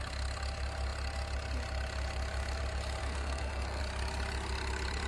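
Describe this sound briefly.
Fordson E27N tractor engine running steadily as it pulls a plough through the soil.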